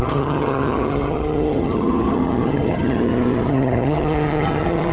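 Small-capacity two-stroke Derbi 50cc motorcycle engine running at part throttle at cruising speed. Its pitch sags a little over the first couple of seconds, then steps up about four seconds in.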